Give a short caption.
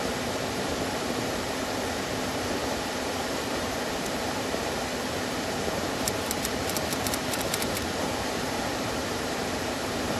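Gas furnace fan running steadily, a constant rush of air with a low hum, early in a heat-call start-up with the igniter heating.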